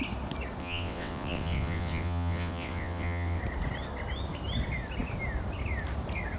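Birds chirping over and over in short falling notes, faint over a steady low rumble, with a couple of sharp clicks near the end.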